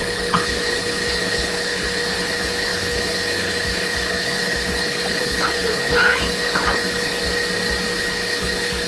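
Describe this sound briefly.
Electric kitchen mixer running steadily, a continuous motor whine with a high steady tone.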